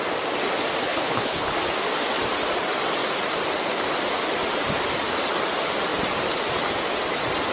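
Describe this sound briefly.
Mountain river rapids rushing over boulders: a steady, even rush of water.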